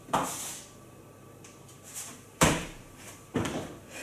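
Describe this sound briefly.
Thuds of hands and feet on a wooden floor during repeated burpees with a push-up and a jump onto a raised support.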